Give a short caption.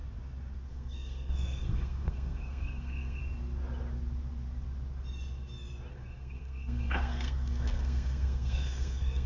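Birds chirping in short repeated calls over a steady low background rumble.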